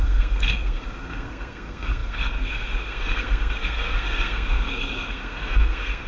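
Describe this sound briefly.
Wind rushing over a helmet-mounted camera's microphone as a mountain bike rolls fast down a dirt trail, with steady bike rattle and a few sharp knocks over bumps.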